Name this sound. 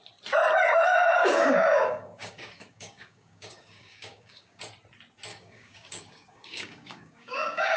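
rooster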